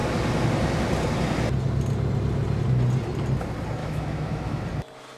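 Truck engine running, with tyre and cab noise, heard from inside the cab while driving: a steady low hum under a noisy drone. It cuts off abruptly about four and a half seconds in, followed by a single click.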